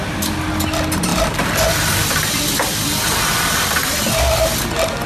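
Industrial sewing machine stitching denim in short runs over a steady workshop hum, with light clicks and a few brief louder bursts, the biggest about four and a half seconds in.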